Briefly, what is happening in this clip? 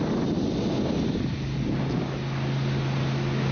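A 27-foot Baja powerboat under way: engine running with water rushing past the hull and wind on the microphone.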